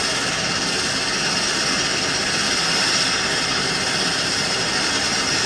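ATR 72 turboprop engine running steadily on the ground, a constant rush of noise with a faint steady high whine. It is the single engine kept running while it is set to hotel mode, the propeller held by its brake so the engine supplies the aircraft's power and air without an APU.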